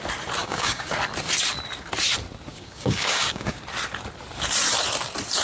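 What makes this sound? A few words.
hand brush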